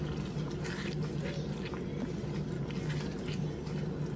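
Tomato-and-spice masala cooking in a pan, a wet bubbling sizzle with scattered crackles over a steady low hum. The sound cuts off abruptly near the end.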